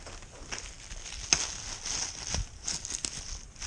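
Plastic bubble wrap crinkling and crackling as it is handled and unwrapped from around a dagger, an irregular run of rustles and sharp little crackles, the sharpest about one and a half seconds in.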